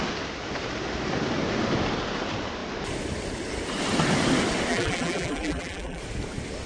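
Small waves breaking and washing up a sandy shore, with a wave surging louder about three and a half seconds in.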